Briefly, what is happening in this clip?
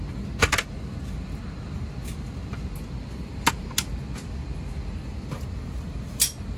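Steady low rumble of a parked airliner cabin, with the plastic clicks and knocks of a seatback tray table being unlatched, lowered and stowed again.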